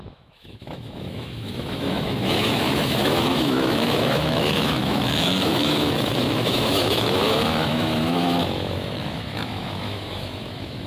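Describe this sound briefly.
A large field of off-road motorcycles launching together at a race start.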